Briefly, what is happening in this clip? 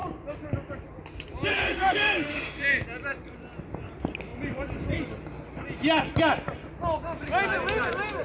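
Shouts and calls of players across a football pitch, with a few dull thuds of the ball being kicked.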